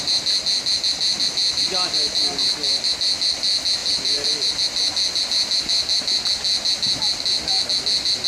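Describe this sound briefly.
A chorus of insects singing in the trees.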